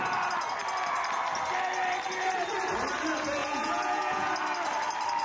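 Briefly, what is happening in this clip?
Large crowd cheering and shouting, with clapping, many voices overlapping.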